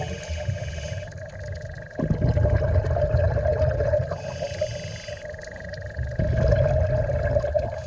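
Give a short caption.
Scuba diver breathing underwater through a regulator.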